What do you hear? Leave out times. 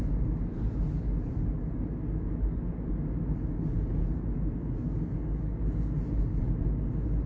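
Steady low rumble of road and engine noise heard inside a moving car's cabin.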